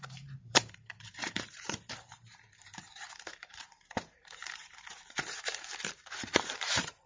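Paper-and-foil sticker packets and their box packaging crinkling and tearing as they are handled and opened, in a string of irregular crackles with a sharp click about half a second in.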